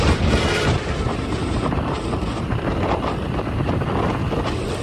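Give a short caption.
Road noise from moving vehicles: a steady engine and tyre rumble with wind buffeting the microphone.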